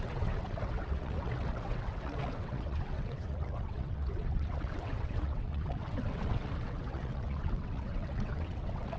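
Water rushing and splashing along the hull of a MacGregor 26X sailboat running downwind, with a steady low rumble of wind on the microphone.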